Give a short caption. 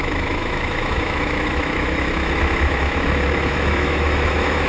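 Four-stroke kart engine running at speed, heard from onboard with wind rush over the microphone.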